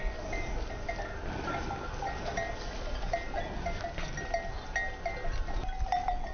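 Bells on a flock of sheep and goats clinking irregularly as the animals move, over a steady low rumble.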